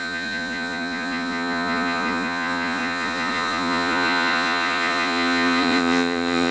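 A test record played back over hi-fi floor-standing loudspeakers: a dense, machine-like mix of several steady held tones, with a tone that slides in pitch and fast, regular ticking running through it.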